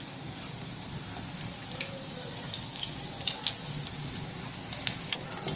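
Potato cutlets shallow-frying in hot oil: a steady sizzle scattered with sharp crackling pops, which come thicker near the end.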